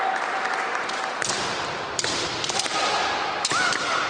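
Bamboo shinai cracking against each other and against armour in a kendo bout: about four sharp strikes over the last two and a half seconds, with the hall's echo after each. Near the end a long, high kiai shout rises and then holds.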